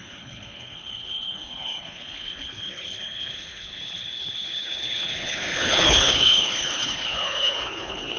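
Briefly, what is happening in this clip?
Scratch-built RC oval car running laps.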